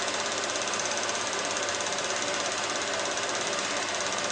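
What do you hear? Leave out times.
Steady whirring clatter of a 16mm ciné film projector running, its film-advance mechanism rattling rapidly and evenly without a break.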